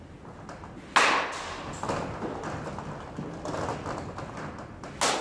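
Baseball bat striking a pitched ball twice, about four seconds apart: sharp impacts with a short ringing tail, the first a little over half a second in and the second near the end. Softer knocks in between from balls landing in the cage netting and on the turf.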